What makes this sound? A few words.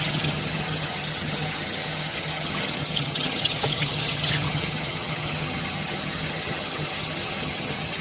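water tap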